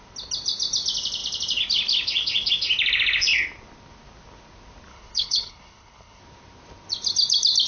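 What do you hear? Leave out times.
Common chaffinch singing.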